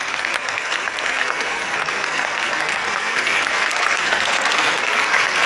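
Audience applauding, a dense patter of many hands that grows steadily louder.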